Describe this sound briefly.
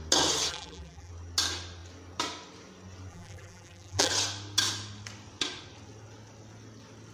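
Metal spatula clanking and scraping against an aluminium wok while stirring chopped fish balls and fish cake.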